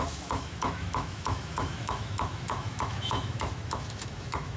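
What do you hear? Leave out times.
A cleaver chopping through roast pork onto a wooden chopping block.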